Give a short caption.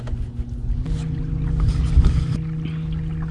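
Small motor on the canoe running with a steady hum.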